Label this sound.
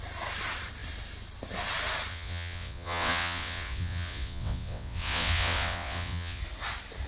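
scythe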